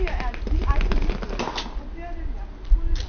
Limburg (Lahn) ZOB Süd, Limburg an der Lahn, Deutschland - Frühzug nach Frankfurt
Einfahrender Zug; Fahrgäste